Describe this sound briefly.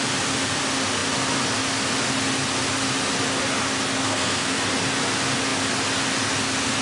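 Heller CNC four-roll hydraulic plate bending roll running as it rolls a metal plate: a steady hum under a constant hiss, with no change in level.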